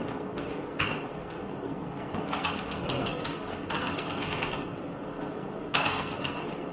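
Clicks of a computer keyboard and mouse in use: scattered single clicks with a short run of quick keystrokes a little past the middle.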